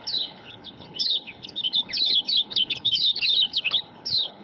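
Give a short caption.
Kecial kuning (Lombok yellow white-eye, Zosterops) calling.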